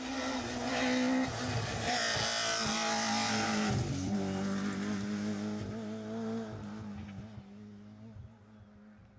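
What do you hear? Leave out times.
Rally cars at racing speed on a tarmac stage.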